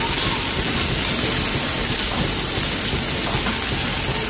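Dosa and ghee sizzling steadily in a hot pan, with a few faint light ticks.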